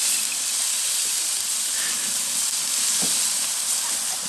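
Bratwursts and burger patties sizzling on the grate of a charcoal kettle grill: a steady hiss, with a single sharp pop near the end.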